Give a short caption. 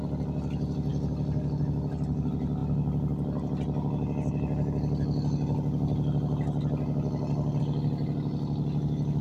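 Boat engine running steadily: a constant low hum with steady overtones that does not change in speed.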